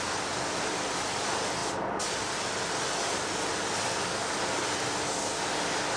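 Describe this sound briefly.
Gravity-feed paint spray gun hissing steadily as clear coat is sprayed onto a car bumper.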